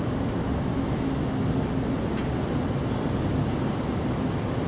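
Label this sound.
rumble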